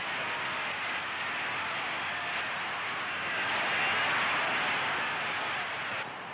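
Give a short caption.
Crowd noise from a large boxing audience.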